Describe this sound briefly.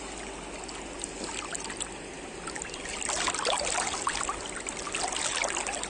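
Shallow river current rippling and gurgling.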